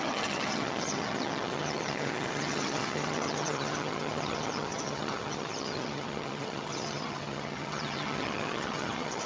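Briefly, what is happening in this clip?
Steady road traffic noise with a flock of white wagtails (Motacilla alba lugens) calling, many short, high calls scattered through, as the birds settle into their communal roost.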